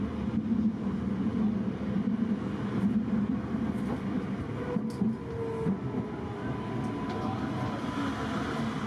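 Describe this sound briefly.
Ride noise inside a Tatra T5C5 tram running at speed: wheels rumbling on the rails with a steady low hum and a few brief clicks.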